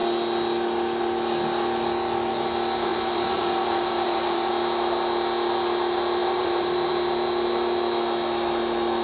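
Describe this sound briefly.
Bosch Aquatak 130 electric pressure washer running steadily, a motor-and-pump whine over the hiss of the water spray.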